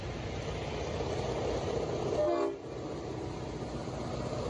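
Diesel-electric freight locomotives, BL31 leading, approaching with a steady low rumble, and a short horn blast about two and a half seconds in.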